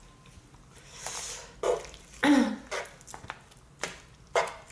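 A few short, scattered eating noises: mouth sounds and sharp clicks of chopsticks against the grill pan as a shrimp is picked up.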